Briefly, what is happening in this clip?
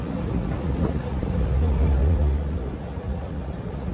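Busy street food stall background.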